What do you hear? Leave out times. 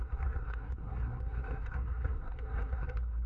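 ATV engine running steadily while riding a gravel trail, with a constant low rumble.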